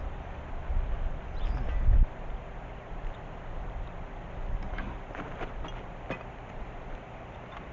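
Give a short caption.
Gusty wind rumbling on the microphone, rising and falling irregularly, with scattered light clicks and knocks from hand work at the IBC tank's outlet fitting and one sharper knock late on.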